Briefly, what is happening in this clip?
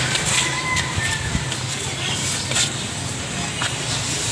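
Steady low hum of a motor vehicle engine running nearby, with a few light knocks and clicks scattered over it.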